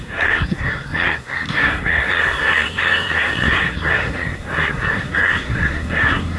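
A breeding chorus of Indian bullfrogs, males turned yellow, calling together after rain. Many overlapping short croaks repeat about two or three times a second without a break.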